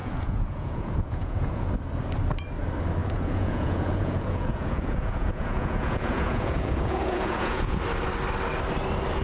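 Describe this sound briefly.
Steady rushing and rumbling of a wheelchair speeding down a long highway hill: wind over the microphone and tyres on the asphalt.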